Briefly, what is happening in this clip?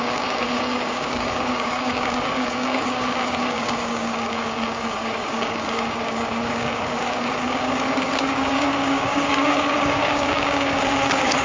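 Bicycle rolling along a paved trail.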